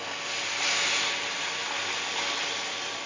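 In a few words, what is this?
sizzling milk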